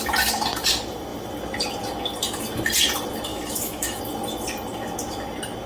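Leftover cabbage soup being scooped out of a plastic container into a glass blender jar: a few soft, wet plops and clicks, the loudest about three seconds in.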